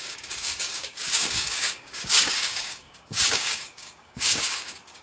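Trampoline mat and springs under someone jumping high: a short swishing burst with each bounce, about once a second.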